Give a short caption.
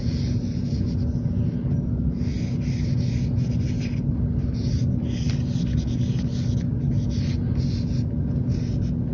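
Stick of charcoal scratching and rubbing across drawing paper in quick repeated sketching strokes, over a steady low hum.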